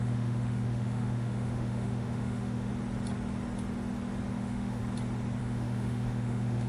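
A steady low hum of a few even tones under a layer of hiss, with a few faint ticks in the middle.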